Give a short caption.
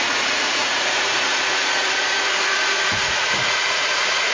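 Skil TS6307-00 10-inch jobsite table saw running steadily while its 40-tooth blade cuts a sheet of 3/4-inch MDF.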